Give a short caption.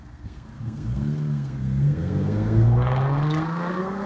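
Lexus GS350's 3.5-litre V6 breathing through an aftermarket RES mid pipe and valved muffler: idling steadily.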